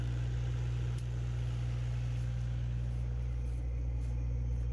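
10 kW diesel generator running steadily, an even low hum.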